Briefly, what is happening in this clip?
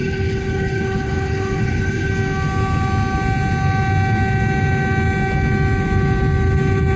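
The burning Chevy Sonic's horn stuck on and sounding one steady unbroken tone.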